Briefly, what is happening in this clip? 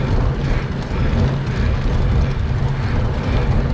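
Wind buffeting a GoPro's microphone while riding a bicycle: a steady low rumble.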